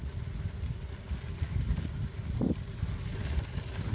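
Low, steady rumble of wind buffeting the microphone and tyres rolling on a gravel trail while riding a bicycle, with one brief sharper sound about two-thirds of the way through.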